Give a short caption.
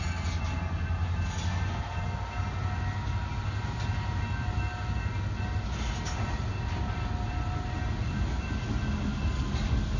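Norfolk Southern SD60 diesel locomotive's engine rumbling under power as it pulls a string of covered hopper cars, with a whine that slowly rises in pitch as the train gathers speed.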